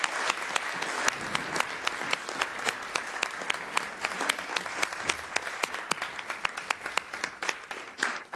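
A small group of people applauding: steady clapping that thins to a few scattered claps and stops near the end.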